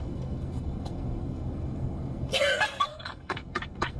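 Low, steady rumble of a car heard from inside the cabin, which cuts off abruptly after about two and a half seconds. A short high-pitched laugh and a few sharp clicks follow.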